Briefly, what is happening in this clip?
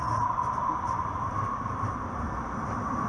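A Breda light rail vehicle rolling past on the rails.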